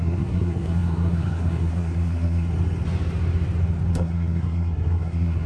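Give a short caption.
Steady low rumble of a truck engine idling.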